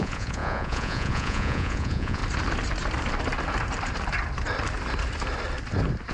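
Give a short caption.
Downhill mountain bike ridden fast down a rough dirt trail, heard from a bike- or helmet-mounted action camera: continuous wind buffeting on the microphone with tyres running over dirt and a steady run of knocks and rattles from the bike over bumps and roots.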